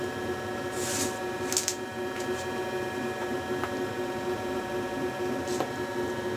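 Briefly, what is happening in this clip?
Steady hum of a running workshop machine.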